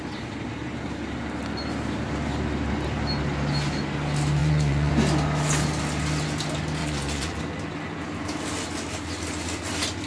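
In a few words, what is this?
engine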